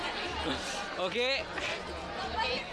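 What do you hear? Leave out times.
Several people talking over one another in lively chatter.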